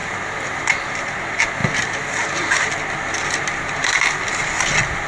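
A hand mixing and kneading pieces of fish in a wet cornflour-and-masala coating in a steel bowl, making irregular soft clicks and crackles, with the loudest cluster about three and a half seconds in.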